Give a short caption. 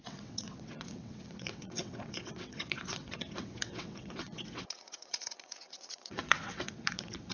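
Close-miked chewing of a spoonful of rare cheesecake topped with shine muscat grapes.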